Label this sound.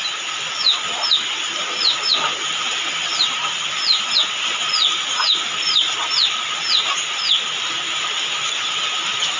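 bird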